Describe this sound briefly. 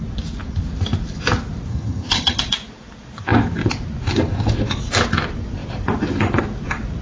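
Painted wooden toy food pieces, the two halves of a play tomato, knocking and clicking against each other and on a wooden cutting board as they are handled and set down. Scattered sharp clicks and light knocks.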